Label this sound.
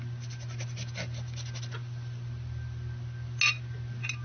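paintbrush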